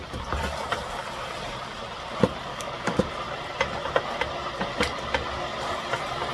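Glass electric kettle heating water with a steady rushing hiss that slowly grows louder, under irregular knocks and scrapes of a wooden spoon stirring vegetables in a stainless steel pot.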